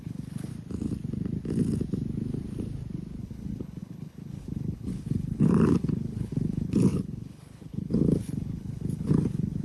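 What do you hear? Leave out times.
Domestic cat purring steadily and quietly while it is stroked.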